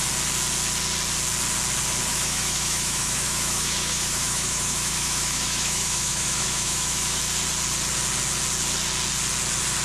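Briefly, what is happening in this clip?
Engine-driven pressure washer running steadily, its engine's drone under the hiss of a high-pressure water jet sprayed from a lance onto block paving.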